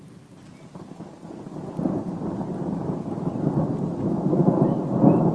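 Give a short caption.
Rolling thunder.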